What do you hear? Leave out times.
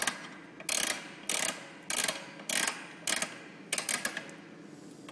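PyroChem fire-suppression release mechanism being wound by hand to set tension on the gas-valve cable.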